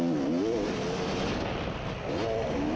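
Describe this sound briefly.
Dirt bike engine heard from on the bike, revving up and down continuously as it is ridden hard around a motocross track, the pitch rising and dropping with throttle and gear changes.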